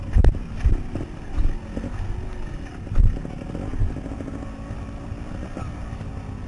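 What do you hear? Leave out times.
Trials motorcycle engine being ridden over rough trail, its pitch rising and falling as the throttle is worked. A few sharp knocks cut through.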